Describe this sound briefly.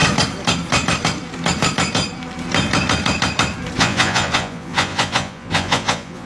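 Excavator-mounted hydraulic breaker hammering a reinforced-concrete column, sharp ringing blows in quick bursts with short pauses between them.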